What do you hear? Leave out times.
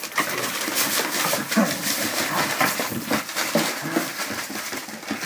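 Dachshund puppies rummaging in a cardboard box and crumpled packing paper: busy paper rustling and crinkling with scratching on cardboard.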